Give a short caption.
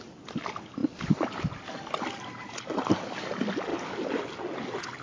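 Footsteps splashing and sloshing through a shallow, muddy creek, with irregular clicks and knocks from carried fishing gear. A few sharper knocks stand out.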